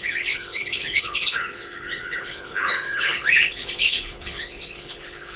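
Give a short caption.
A flock of cockatiels and ringneck parakeets chirping and calling in repeated clusters, with a few short rising-and-falling whistles.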